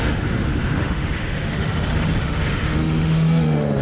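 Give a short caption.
Yamaha F1ZR's 110cc two-stroke single-cylinder engine running under way.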